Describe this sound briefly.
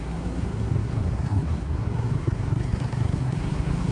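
An engine running steadily at a constant speed, with a few brief knocks.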